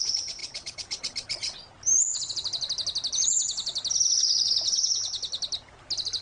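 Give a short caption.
Kinoi songbird singing loudly.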